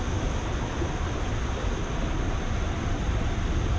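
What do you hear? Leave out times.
Loud, steady rush of water and a rider's body sliding through an enclosed ProSlide fibreglass water-slide tube.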